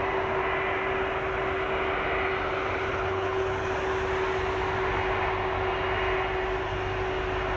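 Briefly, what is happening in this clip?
Steady loud cabin noise of an airliner in flight: engine drone and rushing air.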